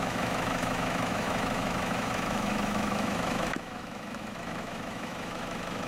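Engine of a Toyota Hilux pickup camper running steadily at low revs as it crawls over a steep rocky track. A sharp click about three and a half seconds in, after which the sound is a little quieter.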